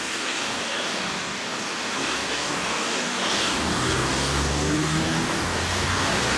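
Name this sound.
siren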